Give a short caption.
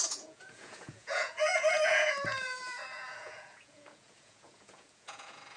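A pheasant calling.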